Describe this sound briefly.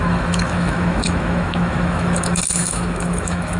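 Close-up eating sounds of a person biting and chewing a fried banana turon: moist mouth clicks and smacks.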